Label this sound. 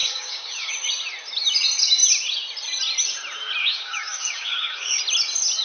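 birds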